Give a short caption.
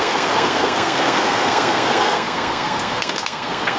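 A rocky stream's white water rushing: a steady, full rush of water.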